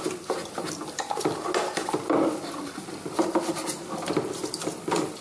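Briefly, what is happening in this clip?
Paintbrush scrubbing limescale off a plastic toilet-cistern valve part in a tub of hydrochloric acid: irregular bristle scratching and small wet splashes, with now and then a louder knock of the plastic part against the tub.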